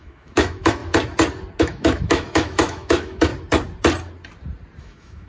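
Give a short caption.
A hammer tapping a grey door-frame trim onto the cut edge of a wood-laminate cupboard door panel.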